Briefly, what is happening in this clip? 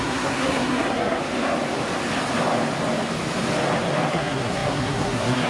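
Airbus A320-family jet airliner's engines at takeoff thrust as it lifts off a wet runway and climbs away: a steady, even rushing noise.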